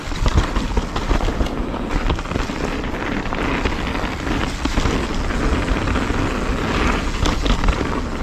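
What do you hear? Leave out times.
Mountain bike rolling fast down a rocky, snowy trail.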